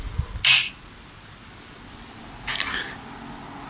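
A single sharp click of the cloud chamber's power switch being flipped on. A faint brief rustle follows about two seconds later.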